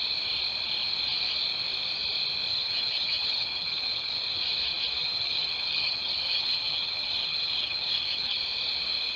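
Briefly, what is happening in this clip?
A steady night chorus of crickets and other insects trilling together at several high pitches.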